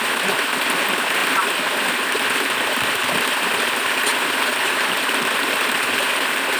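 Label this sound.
river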